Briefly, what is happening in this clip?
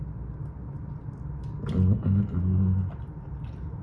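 Wet mouth sounds of someone eating chicken wings: scattered lip smacks and chewing clicks.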